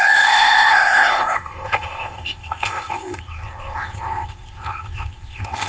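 A rooster crows once, loudly, for about a second and a half, its pitch rising and then falling. After that, chickens cluck softly with a few scattered clicks, and there is a short, sharp noise near the end.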